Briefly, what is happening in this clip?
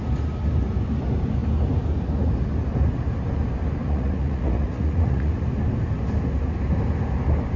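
Inside a Northern Ireland Railways Class 3000 diesel multiple unit running at speed: a steady low rumble of the train's running noise.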